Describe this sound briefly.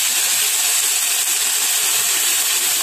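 Salmon steak sizzling in hot oil in a nonstick wok.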